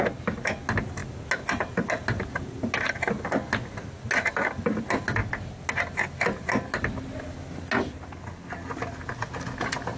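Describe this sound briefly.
A 12 mm wrench and bolts clicking and clinking against each other in irregular short taps, with a few louder knocks, as the bolts holding a minivan sliding door's center roller mechanism are loosened and taken out.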